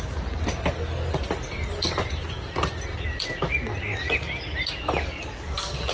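Footsteps clicking irregularly on stone steps, with a small bird chirping a short run of notes in the middle, over a steady low rumble.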